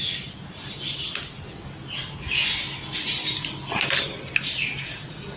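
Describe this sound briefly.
A cutter blade shaving the wood off a 6B wooden pencil: short scraping strokes one after another.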